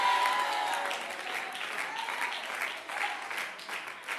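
Church congregation applauding, with a few faint voices in it, dying away over the few seconds.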